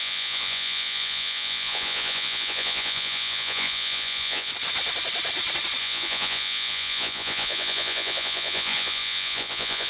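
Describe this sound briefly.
Table saw running with a steady high whine.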